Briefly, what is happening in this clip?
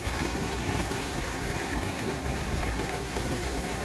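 Passing train rumbling steadily along the track while its horn sounds a held chord several times.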